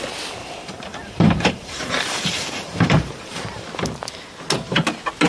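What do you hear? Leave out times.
Sheet-metal clunks from an old Volkswagen Rabbit's body.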